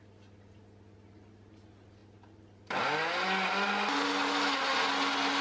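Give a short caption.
A few knocks as the lid goes onto a countertop blender jar.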